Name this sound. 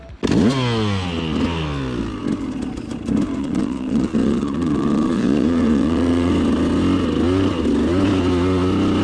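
dirt bike engine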